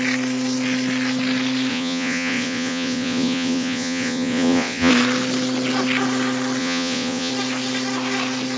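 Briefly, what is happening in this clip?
Vacuum excavator sucking soil and stones up a wide suction hose: a steady rushing hiss over a constant low hum from the machine, with grit crackling as it goes up the hose.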